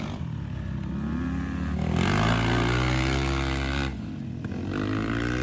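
Dirt bike engine revving as the bike rides the motocross track, its pitch rising and falling with the throttle and gear changes. It is loudest in the middle and drops back about four seconds in.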